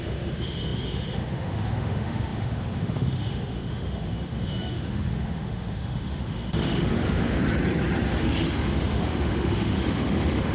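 Steady rumble of road traffic, with a few faint short high tones in the first half; the noise jumps louder and fuller about six and a half seconds in.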